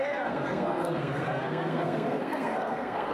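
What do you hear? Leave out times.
A large outdoor crowd chattering, with many voices talking over one another at a steady level.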